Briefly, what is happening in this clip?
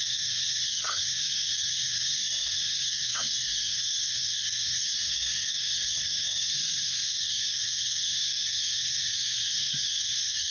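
Steady, loud insect chorus droning without a break.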